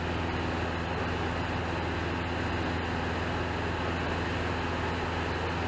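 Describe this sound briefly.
Single-engine propeller airplane's piston engine and propeller running steadily in flight, heard inside the cockpit: a loud, constant low hum with steady overtones and wind noise, unchanging in pitch throughout.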